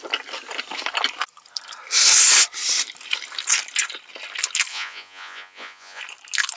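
Close-miked eating: crunchy chewing of fried chicken, then one loud slurp of black bean noodles about two and a half seconds in, followed by wet, sticky chewing and smaller slurps.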